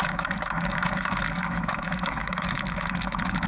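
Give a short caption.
Riding noise of a bike on a dirt forest trail, picked up by a camera mounted on it: a constant rumble and rattle with many small knocks from bumps in the trail.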